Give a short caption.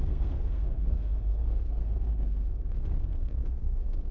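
Car driving slowly along a city street: a steady, deep rumble of engine and road noise.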